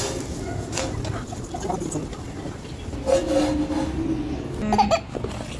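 Short bursts of laughter and babbling voice over a low steady background noise, the loudest burst near the end.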